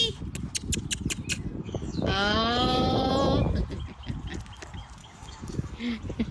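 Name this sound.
vocal call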